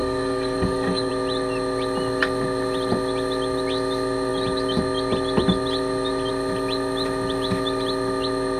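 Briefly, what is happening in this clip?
Newly hatched chicks peeping: short high cheeps in scattered bunches, over the steady hum of an incubator's fan, with a few soft low taps.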